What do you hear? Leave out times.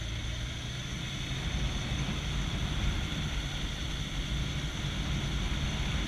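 Motorcycle engine running while riding, with wind noise on the on-board camera's microphone.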